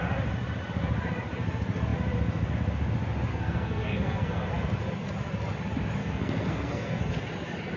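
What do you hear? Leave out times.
Indistinct voices of people talking, over a steady low rumble.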